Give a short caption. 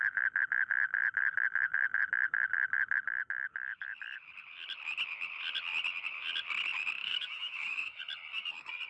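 Frogs calling in a chorus.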